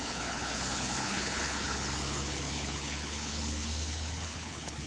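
A motor vehicle's engine hum, low and steady, growing louder and then dropping off sharply about five seconds in.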